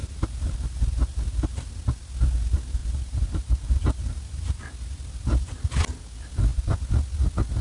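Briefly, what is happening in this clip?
A steel untipped flex fountain-pen nib scratching and ticking across paper in many short strokes during cursive writing, over faint low thumps of the hand resting on the desk.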